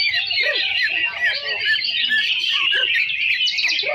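Many caged cucak ijo (greater green leafbirds) singing at once on a songbird contest ground: a dense, unbroken chorus of overlapping high chirps and whistles, with some lower arched notes mixed in.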